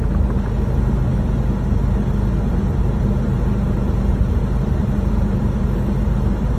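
An engine running steadily at idle: an even low hum with no change in speed.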